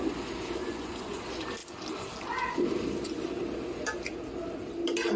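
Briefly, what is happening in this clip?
A spatula stirring water spinach and pork in a pan of simmering sauce, with scattered clicks and scrapes of the utensil against the pan over a steady bubbling hiss.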